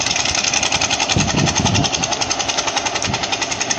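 Fishing boat engine running steadily with a rapid, even knocking, about a dozen beats a second. A louder low rumble swells briefly around the middle.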